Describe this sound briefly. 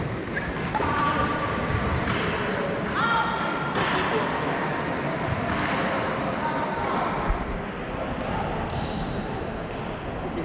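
Wheelchair badminton rally in a reverberant gym hall.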